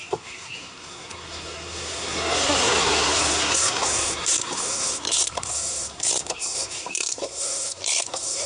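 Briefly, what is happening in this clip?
Ratchet wrench with a socket clicking in quick runs as it spins the oil filter cap down onto the filter housing of a BMW S65 V8. Before that come only a few faint clicks and knocks.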